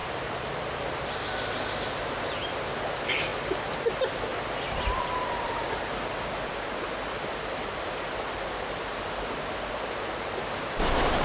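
Woodland creek ambience: small birds chirping in short, high, scattered bursts over a faint steady background, with a few sharp clicks about three and a half seconds in. Near the end the sound suddenly turns louder, with a rushing noise and rustling under the continuing bird chirps.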